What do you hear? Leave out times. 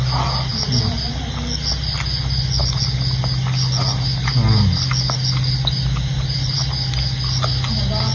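Crickets chirping in rapid high pulsed runs that stop and start again, over a steady low hum, with soft chewing and mouth sounds of eating by hand.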